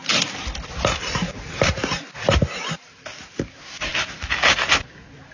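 Aluminium foil crinkling as a foil packet of cooked meat is pulled open, then a few sharp taps and the crackly rustle of a crusty sesame bun being cut open on a wooden board, with the last second near silent.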